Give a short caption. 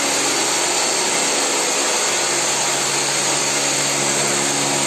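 Steady, unbroken whir of an electric motor, with a constant hum under a broad hiss.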